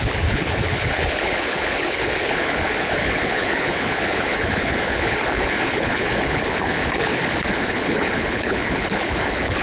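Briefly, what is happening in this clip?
Shallow river running steadily over rocks.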